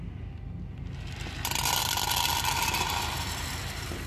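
Soybeans poured from a bowl into the metal test cylinder of a grain moisture meter: a steady rattling pour that starts suddenly about one and a half seconds in and slowly fades.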